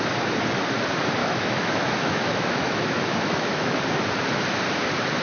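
Rushing water of a rocky jungle stream and cascade at the Seven Wells falls, a steady, even rush with no breaks.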